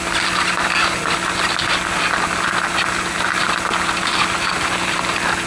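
Horse's hooves and a two-wheeled horse cart's wheels on gravel: irregular clopping and crunching clicks, over a steady low hum.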